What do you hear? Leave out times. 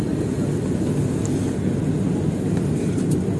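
Steady low rumble inside a jet airliner's cabin: engines and wheels on the runway as the plane rolls along just after landing.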